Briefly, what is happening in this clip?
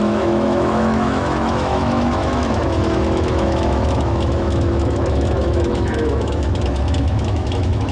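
Vintage muscle car engines accelerating hard down a drag strip, their pitch climbing and stepping through gear changes.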